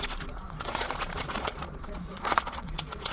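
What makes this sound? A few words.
foil wrapper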